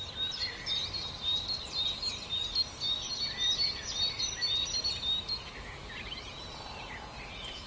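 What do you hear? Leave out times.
Dawn chorus of many songbirds singing over one another in spring woodland.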